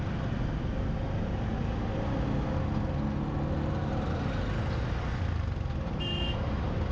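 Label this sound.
traffic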